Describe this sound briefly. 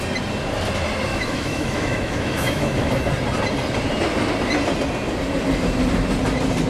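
Double-stack intermodal freight train rolling past close by, its cars' steel wheels rumbling steadily with repeated clicks over the rails.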